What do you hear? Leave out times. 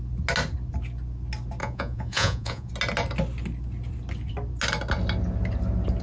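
Irregular sharp clicks and knocks of a small plastic ball being batted by a kitten against wooden table legs and the floor.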